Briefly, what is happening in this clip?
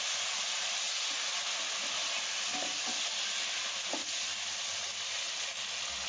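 Chopped tomatoes frying in hot mustard oil in a kadai: a steady sizzle that slowly dies down as they start to cook down. A few knocks of the spatula against the pan are heard.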